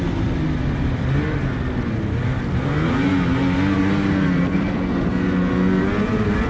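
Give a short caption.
Snowmobile engine running at trail speed under a steady rush of noise.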